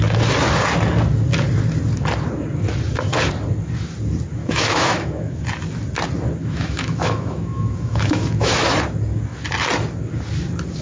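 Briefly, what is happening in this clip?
Dry, grainy red dirt being crumbled by hand and poured back into a basin: a dozen or so short gritty rustles and crunches, one after another with brief pauses between them.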